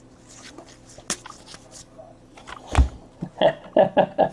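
Baseball cards being flipped through by hand, with faint light clicks. A knock comes about three seconds in, then near the end a quick run of four short, loud sounds that are louder than the card handling.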